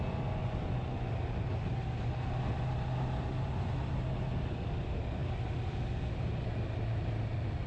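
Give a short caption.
650cc sportbike engine running at road speed, its pitch rising and falling as the throttle opens and closes, under heavy wind noise on the microphone.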